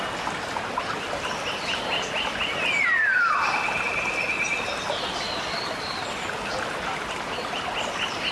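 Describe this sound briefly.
Wild birdsong.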